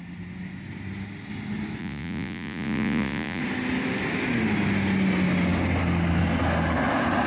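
A car drives past on the street: engine hum and tyre noise grow louder over several seconds, peak late on, then fade away.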